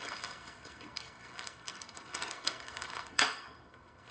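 A small metal measuring cup scooping brown sugar from a plastic zip-top bag: the bag crinkling and the cup scraping and clicking in an irregular run, with one sharp knock about three and a half seconds in.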